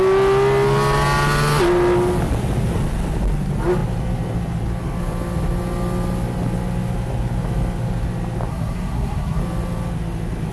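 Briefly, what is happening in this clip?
Track car's engine heard from inside the cabin, pulling hard at full throttle with its pitch climbing.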